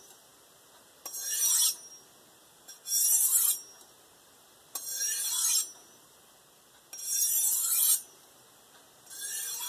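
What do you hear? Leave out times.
KitchenAid santoku's steel blade swiped along an Idahone ceramic honing rod with light pressure.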